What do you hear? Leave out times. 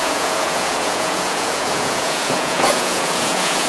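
Steady background hiss.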